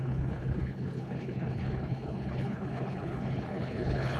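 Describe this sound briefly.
Engine noise heard from inside a car: a steady low hum.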